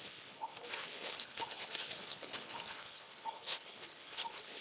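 Dry leaf litter crackling and rustling under macaques moving over it, loudest in the first couple of seconds. Behind it, a short, high, even-pitched call repeats about once every half second to second.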